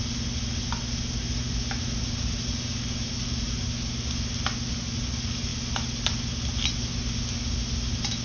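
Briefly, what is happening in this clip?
Steady low hum and hiss from the workshop, with a few faint light clicks of metal as a screwdriver works the set screw in the lathe headstock's pulley.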